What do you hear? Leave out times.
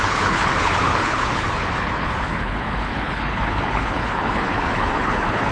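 Steady road traffic on a wide multi-lane boulevard: a constant rush of tyres and engines.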